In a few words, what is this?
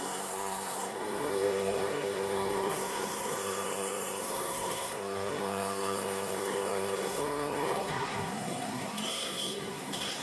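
deburring spindle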